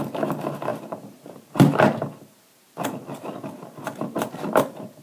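Irregular knocks, taps and clatter from handling a Domo bobblehead toy on a desk, its head pushed down so it bobbles; one louder knock about two seconds in.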